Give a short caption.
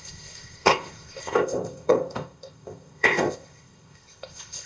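Irregular metallic clanks and clicks of hand tools against a rear disc-brake caliper as its pistons are pushed back in.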